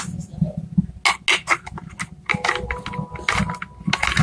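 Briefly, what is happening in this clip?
Hand screwdriver turning screws out of a handheld vacuum cleaner's plastic housing: a run of irregular sharp clicks and taps from the tool and the casing.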